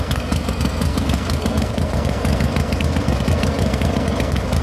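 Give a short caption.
A motor vehicle's engine idling steadily with a fast, even firing beat.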